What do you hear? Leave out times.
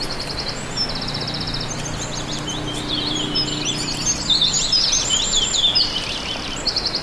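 Small songbirds singing.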